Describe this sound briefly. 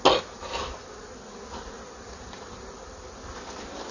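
Honeybees buzzing as a steady hum around a worked hive.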